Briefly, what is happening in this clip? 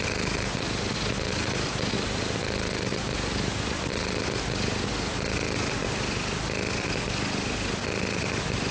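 Domestic cat purring steadily and contentedly.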